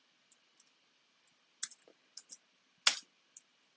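Computer keyboard keystrokes: scattered, irregular key clicks, with a louder click about three seconds in.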